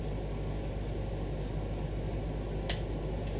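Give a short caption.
Metal lathe running while a 6 mm counterbore cutter feeds into a drilled steel bar.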